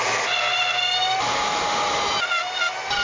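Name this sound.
router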